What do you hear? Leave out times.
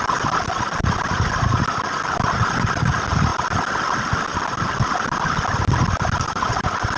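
Chalk drawing on a blackboard: soft, irregular knocks from chalk strokes over a steady background hiss.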